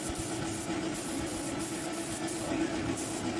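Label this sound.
spray gun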